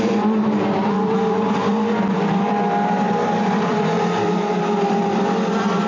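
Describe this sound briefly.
Several front-wheel-drive race cars' engines running hard together, their overlapping engine notes rising and falling in pitch as the cars go round the track.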